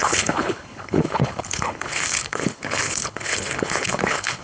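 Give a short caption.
A man chewing and biting mouthfuls of rice and pork curry close to a clip-on microphone: irregular clicks and smacks of chewing throughout, with a few short hummed "mm" sounds.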